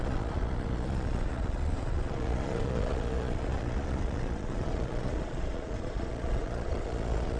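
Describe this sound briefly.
TVS Apache 160 4V motorcycle riding at road speed: the engine runs steadily under a heavy low rumble of wind rushing over the mounted microphone.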